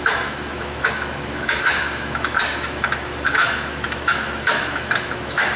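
Parking-brake star wheel adjuster in a Hyundai Sonata's rear drum-in-hat rotor clicking tooth by tooth as a 90-degree pick hooks it and turns it back, about a dozen sharp clicks at roughly two a second, unevenly spaced. The parking-brake shoes are being backed off so the rotor can come off.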